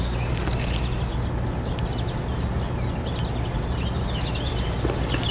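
Outdoor street ambience: a steady low rumble with small birds chirping now and then, mostly near the start and the end.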